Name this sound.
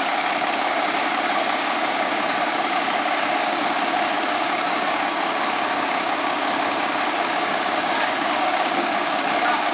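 diesel engine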